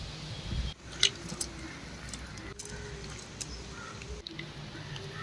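Hand squeezing and kneading tamarind in water in a steel bowl: faint soft squelching and sloshing, strongest in the first second, with a few light clicks and faint short chirps behind it.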